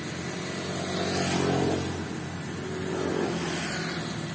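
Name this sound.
combine harvester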